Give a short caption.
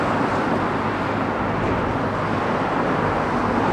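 Road traffic noise.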